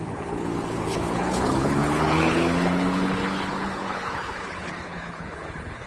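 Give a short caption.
Ferrari F430 Spider's V8 accelerating hard from a pull-away.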